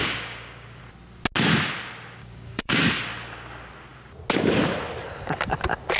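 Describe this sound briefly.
Suppressed rifle shots through a Rugged Razor 7.62 compact suppressor.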